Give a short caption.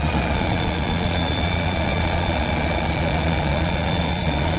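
EMD SD40-2 diesel-electric locomotive with its 16-cylinder turbocharged two-stroke engine, running as it rolls slowly past.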